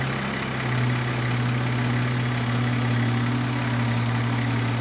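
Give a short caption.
Nissan GQ Patrol wagon's turbo diesel engine working up a dirt hill climb.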